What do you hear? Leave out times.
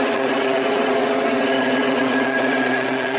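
Mini rice mill machine running steadily while milling paddy: a constant machine hum with several steady tones over a rushing of grain.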